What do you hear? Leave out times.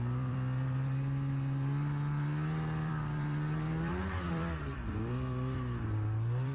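Widetrack snowmobile engine running under way, its pitch rising and falling with the throttle.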